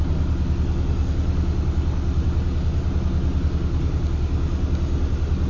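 Steady low-pitched hum with a rumble, unchanging throughout.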